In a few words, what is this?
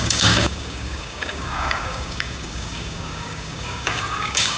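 slime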